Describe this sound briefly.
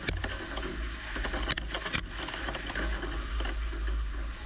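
Kennametal 2.5-inch KSEMplus modular drill cutting low carbon steel in a Doosan NHM 6300 horizontal CNC mill under heavy spindle load: a steady low rumble and dense hiss of flood coolant spray, broken by scattered sharp ticks of chips striking the machine enclosure.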